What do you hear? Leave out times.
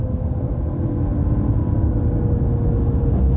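A NefAZ 5299 city bus running as it drives along, heard from inside.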